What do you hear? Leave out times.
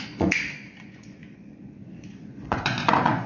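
Hand work on a modular switch plate: a tester screwdriver clicking and scraping on terminal screws, and wires and the plastic plate knocking against a wooden table.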